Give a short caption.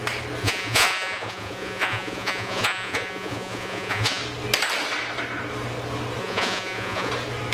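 Air hockey puck clacking off plastic mallets and banging against the rails of a Tornado air hockey table in quick, irregular strikes, some in rapid clusters. Under it runs the steady hum of the table's air blower.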